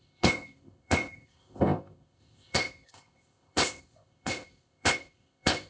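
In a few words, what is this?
hammer on anvil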